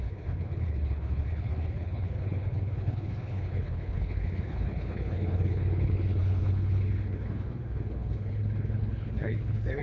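Steady low engine rumble that swells a little in the middle and eases off again.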